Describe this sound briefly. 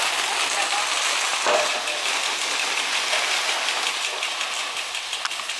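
Tripod-mounted irrigation sprinkler spraying water under pump pressure: a steady hiss of spray and falling water, broken by a few sharp knocks.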